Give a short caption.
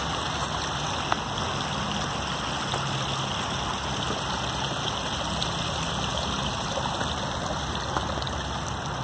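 Steady rush of flowing water.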